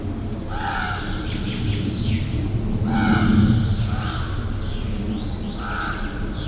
Zielonnka, forest road - crows and incoming storm
(binaural) forest ambience. crows chasing each other and yapping. rumble of incoming storm. sound of a chain saw far away. (sony d50 + luhd pm01bins)
Poland, 27 May 2016